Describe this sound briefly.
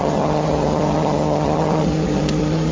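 Steady electrical mains hum and buzz, several steady tones over a faint hiss.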